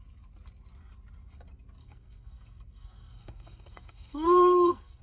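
Soft chewing and sandwich-wrapper rustling over a low steady rumble, then near the end a short, loud, high-pitched held "mmm" from a woman, lasting about half a second.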